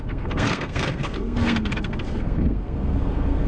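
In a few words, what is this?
bag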